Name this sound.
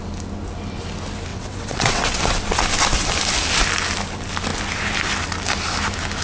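diaper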